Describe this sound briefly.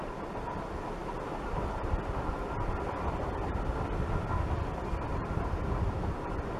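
Climax geared steam locomotive working unseen in the distance, a steady sound that grows a little louder.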